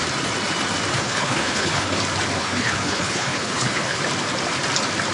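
Mountain stream running over rocks, a steady sound of flowing water.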